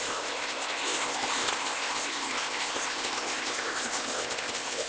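Steady rushing of a waterfall's water, an even noise with no breaks.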